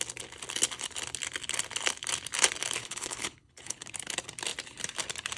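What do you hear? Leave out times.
Clear plastic bag crinkling as it is handled and opened by hand.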